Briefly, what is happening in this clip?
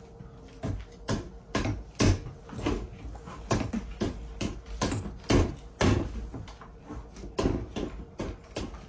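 Fists repeatedly punching a FITVEN freestanding punching bag on a spring pole.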